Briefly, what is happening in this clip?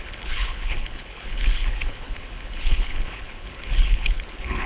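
Skis hissing and scraping over fresh snow on a groomed run, swelling and fading with the turns, with wind rumbling on the camera's microphone.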